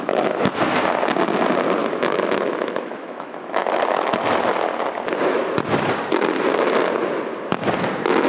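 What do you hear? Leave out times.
Aerial fireworks display: a loud, dense run of bangs in quick succession, each with an echoing tail.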